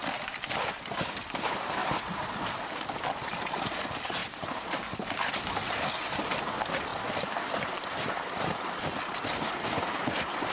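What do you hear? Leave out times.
A team of two draft horses pulling a rig: hooves clopping with harness and the vehicle rattling.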